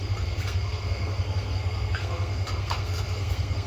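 A few light clinks of spoons against plates and bowls, over a steady high insect chirr and a low hum.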